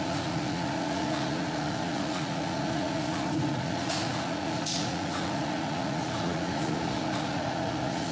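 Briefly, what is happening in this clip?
A whiteboard wiped with a felt duster.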